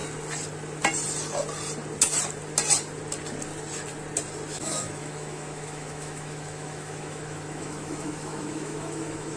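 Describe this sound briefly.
Steel spatula stirring and scraping prawn masala in a metal pan: repeated clattering strokes against the pan over the sizzling masala.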